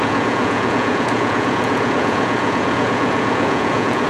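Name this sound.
siren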